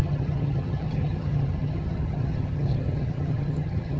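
Road and engine noise heard from inside a moving car: a steady low rumble.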